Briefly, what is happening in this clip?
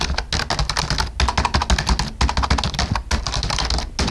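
Rapid, continuous typing on a computer keyboard.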